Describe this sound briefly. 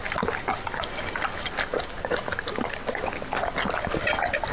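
Doberman pinscher eating raw meat off a plate: many irregular sharp crunches and clicks of biting and chewing.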